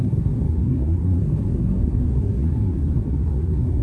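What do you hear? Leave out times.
Boeing 757-200's jet engines spooling up to takeoff power, heard from the cabin over the wing.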